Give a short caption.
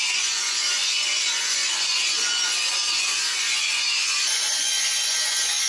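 Handheld angle grinder grinding the face of a round iron sheet blank for a pan, throwing sparks.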